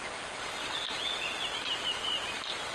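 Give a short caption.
Woodland birds chirping in short, high phrases, with several sharp knocks scattered between them, over a steady hiss from the trail camera's microphone.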